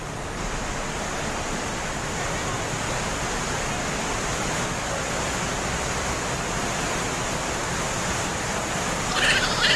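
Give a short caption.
Steady roar of the glacier-fed Trümmelbach waterfalls rushing through the rock gorge inside the mountain.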